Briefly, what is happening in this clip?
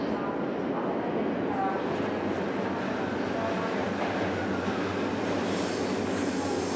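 Electric commuter train, an E217 series Yokosuka Line set, running along the adjacent track, its wheels and motors loud and echoing in an underground station.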